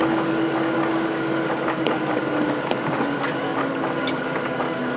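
Cabin noise of a Boeing 737-700 taxiing, its CFM56 jet engines at idle: a steady hum and hiss with a tone that slowly falls in pitch, and a few scattered light clicks.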